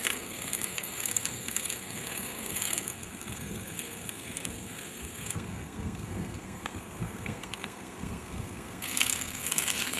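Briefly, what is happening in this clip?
A bicycle being ridden on a paved path: rattling and rolling noise from the tyres and chain, with a rough rushing noise throughout.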